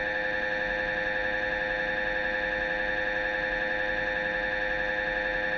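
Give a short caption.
MRI scanner's gradient coils buzzing steadily at a high pitch while running a coronal diffusion-weighted brain scan.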